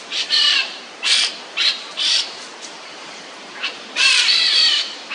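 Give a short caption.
Peach-fronted parakeets calling.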